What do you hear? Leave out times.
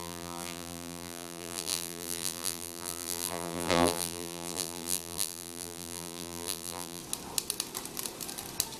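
Meat skewers sizzling and crackling over the glowing charcoal of a Femor smokeless tabletop grill.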